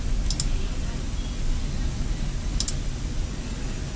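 Two computer mouse-button clicks, each a quick press-and-release double tick, about two seconds apart, over a faint low hum.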